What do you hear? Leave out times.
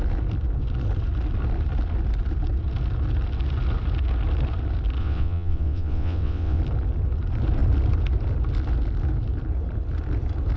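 Wind buffeting the microphone of a camera on a moving bicycle, a heavy low rumble with steady rushing noise.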